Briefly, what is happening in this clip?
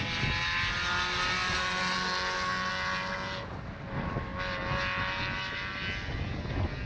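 A race car's engine at high revs as it climbs past on a paved mountain road.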